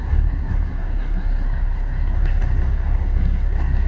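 Star 244 fire truck's diesel engine running at low revs as the truck creeps out of the station bay: a steady low rumble.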